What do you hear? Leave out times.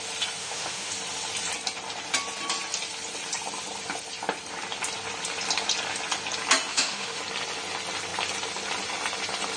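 Maddur vada deep-frying in hot oil in an iron kadai: steady sizzling with scattered crackling pops.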